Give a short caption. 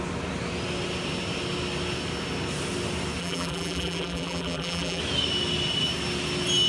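SCM Sigma 105 beam saw running steadily through a cutting cycle.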